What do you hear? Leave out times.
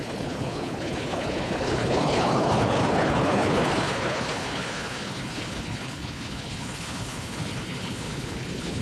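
Stormy-weather ambience.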